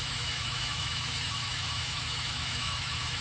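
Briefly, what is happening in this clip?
Motor-driven chain lift of a K'nex roller coaster model running steadily, pulling the train up the lift hill, with a faint steady whine.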